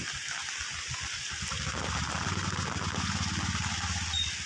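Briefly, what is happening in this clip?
Steady rain hissing down.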